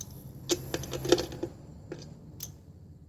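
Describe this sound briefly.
A handful of small, sharp plastic clicks and taps as the MAP sensor's electrical connector is pushed onto the sensor and latched.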